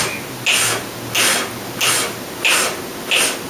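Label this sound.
finger snapping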